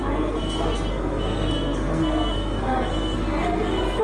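Background chatter of other people's voices over a steady low hum, with a thin high tone that comes and goes; the wire being threaded makes no clear sound of its own.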